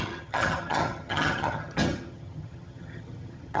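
A spanner and the extruder's push-in fitting being handled on a 3D printer: several short knocks, clicks and scrapes in the first two seconds, then quieter handling, over a steady low hum.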